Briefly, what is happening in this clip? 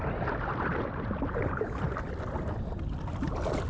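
Sea water sloshing and splashing close to the microphone, with wind noise, from a fisherman floating on an inner tube in choppy surf.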